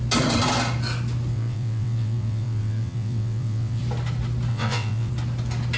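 Kitchen cookware being handled: one loud clank about half a second in, then a few lighter knocks and clicks near the end, over a steady low hum.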